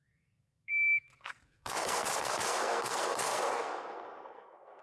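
A shot timer's start beep, one short steady tone, then a faint click and a rapid string of pistol shots packed into about a second and a half, their echo trailing away afterwards.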